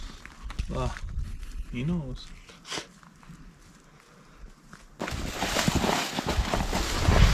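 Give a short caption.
Footsteps and rustling in brush and on gravel, with brief indistinct voices.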